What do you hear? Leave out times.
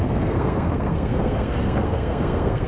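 Strong wind buffeting the microphone, with surf washing up the beach and waves breaking underneath.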